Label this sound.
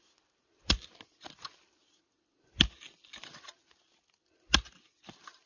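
garden fork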